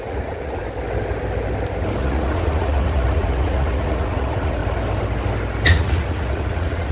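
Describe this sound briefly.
Steady low background hum.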